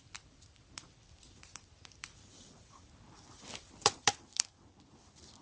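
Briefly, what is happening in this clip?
Wood campfire crackling: irregular sharp pops and snaps over a faint steady hiss.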